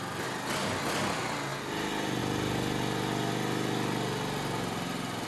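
A 2003 Honda Rancher TRX350's single-cylinder four-stroke engine running just after start-up, idling high. There is a short louder surge about half a second in, then steady running with a stronger note through the middle that eases near the end. The idle had been raised to get around a clogged slow jet.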